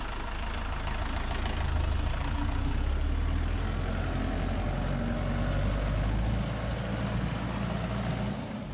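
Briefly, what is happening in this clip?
Mahindra Yuvo Tech+ 585 tractor's diesel engine running as the tractor moves off.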